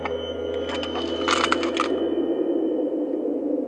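Eerie sustained tones of a film score's suspense drone, with a short burst of clicks and rustles about one and a half seconds in.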